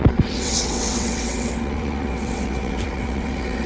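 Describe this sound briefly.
Steady low hum of background noise picked up by a phone's microphone.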